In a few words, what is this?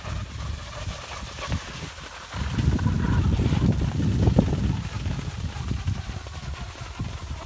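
wind and skis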